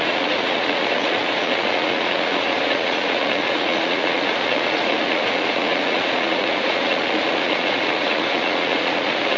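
Diesel engine of a Freightliner FLD112SD dump truck running steadily: a loud, even noise with no changes in pace.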